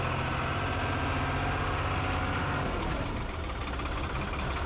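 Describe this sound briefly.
A heavy engine running steadily, with a few faint rising and falling squeals over it.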